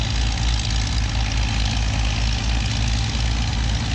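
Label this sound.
bulldozer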